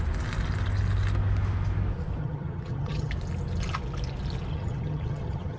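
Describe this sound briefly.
Liquid battery additive being poured from a plastic gallon jug through a plastic funnel into a car battery's cells, trickling and dripping, with a few short clattering noises from handling the jug and funnel.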